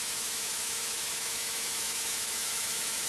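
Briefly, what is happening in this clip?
Steady hiss with the faint, thin whine of a model helicopter's glow engine and rotor running in flight above it.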